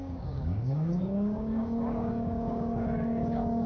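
A car engine revved up from low to high revs over about a second, then held steady at high revs.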